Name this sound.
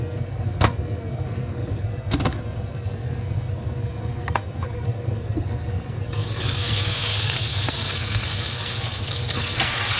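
frying fish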